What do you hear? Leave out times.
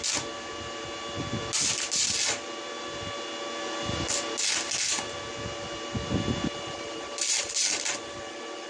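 Stick (arc) welder tack-welding a cast iron lamp base: a steady hum throughout.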